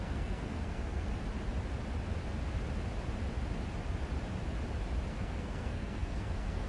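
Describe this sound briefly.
Waterfall, a steady rushing of falling water with a deep, even noise that never changes.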